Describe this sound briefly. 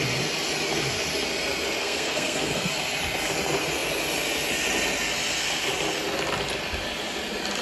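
H0 scale model train running on the layout: a steady rail-vehicle running sound.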